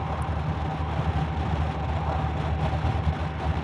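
Honda Gold Wing's flat-six engine running steadily at a gentle cruise, under a constant wash of wind and road noise.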